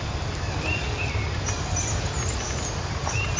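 Outdoor ambience: a steady low rumble under repeated short, high-pitched chirping calls of birds.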